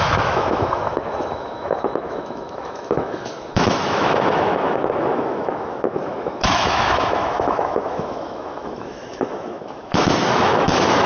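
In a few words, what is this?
fireworks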